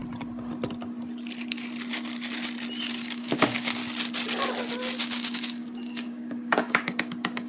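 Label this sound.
pouring flour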